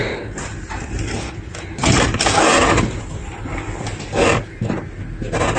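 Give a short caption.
Rubbing and scraping as cable and a wooden board are handled at a ceiling corner.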